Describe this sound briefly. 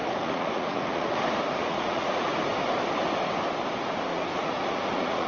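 Langfoss waterfall cascading down a steep rock face: a loud, steady rush of falling water.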